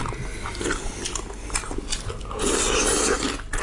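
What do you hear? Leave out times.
Close-miked person biting into and chewing a thick sausage, with many wet mouth clicks and smacks.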